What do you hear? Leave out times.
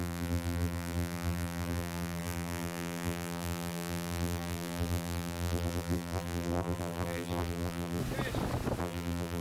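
Motorboat engine running at a steady cruising speed, a constant drone, with water rushing along the hull and churning in the wake. Wind buffets the microphone.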